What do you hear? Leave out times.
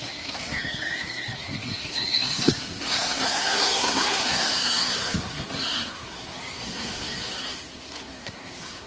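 Ofna Hong Nor Nexx 8 electric RC buggy with a Hobbywing 2250kv brushless motor: a high-pitched motor whine that rises and falls in pitch as the throttle is worked, over tyre noise on dirt. Now and then there is a sharp knock.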